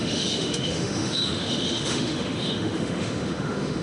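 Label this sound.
bird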